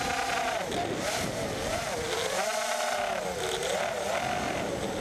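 FPV racing quadcopter's electric motors and propellers whining, the pitch rising and falling smoothly and continuously as the throttle changes, heard from a camera mounted on the drone.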